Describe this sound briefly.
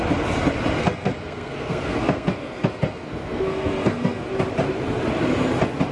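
A ten-car JR West local train, a 221 series set coupled with a 223 series set, running into the platform.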